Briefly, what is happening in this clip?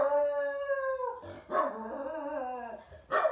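White miniature schnauzer howling.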